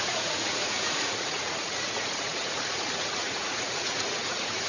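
Small waterfall pouring over granite boulders into a rock pool: a steady rush of falling water.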